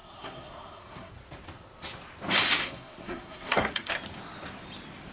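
A few sharp knocks and bangs over a steady low rumble. The loudest bang comes about two seconds in, followed by two smaller knocks close together about a second later.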